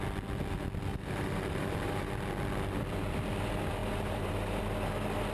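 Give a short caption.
Helicopter in flight: a steady drone of engine and rotor with a rushing of air, heard from the cabin.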